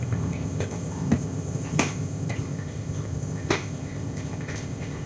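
A few light plastic clicks and taps as the red cap is handled and put back on a gallon jug of white glue, over a low steady hum.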